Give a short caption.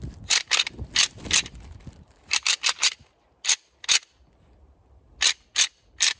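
Sharp clacks of a handheld deer rattling call struck between the palms, mimicking bucks sparring. They come in quick runs of two to four.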